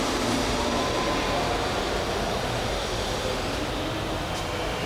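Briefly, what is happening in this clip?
Steady low rumble of background noise inside a large church.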